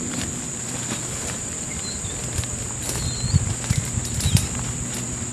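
Outdoor ambience of insects chirring steadily at a high pitch, with a few faint short chirps and scattered clicks and soft rustling thumps.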